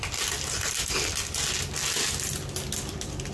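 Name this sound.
plastic bag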